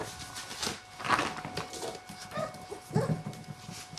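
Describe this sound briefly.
Five-week-old puppies playing and wrestling: small yips and whimpers among irregular scuffles and knocks of paws and bodies against the beds and tiled floor.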